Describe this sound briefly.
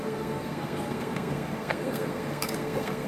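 Wooden pestle and metal spoon tossing and lightly pounding shredded bamboo shoots in a clay mortar.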